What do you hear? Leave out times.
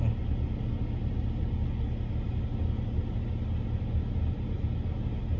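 Steady low rumble of engine and road noise from a vehicle driving at an even pace along a paved road.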